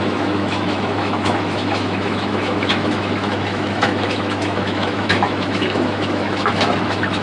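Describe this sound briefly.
Steady rush and trickle of water from a bank of aquarium tanks' filters and air pumps, over a low steady pump hum.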